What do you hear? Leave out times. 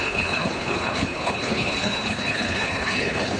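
WDP-4D diesel locomotive and its passenger coaches passing close by on the next track.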